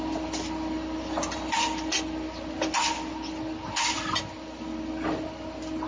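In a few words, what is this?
plant pots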